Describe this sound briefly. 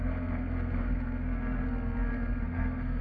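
Engine of a small off-road vehicle running along a dirt track: its pitch drops early as it slows, holds steady for most of the ride.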